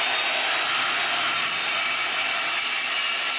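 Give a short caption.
Hand-held circular saw cutting a curve in aluminum diamond plate with only a little blade showing below the plate. Its motor whine repeatedly rises and sags as the blade bites.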